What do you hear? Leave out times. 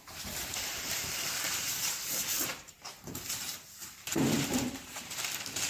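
Plastic and foam packing rustling and crinkling as a flat-screen television is unpacked from its cardboard box.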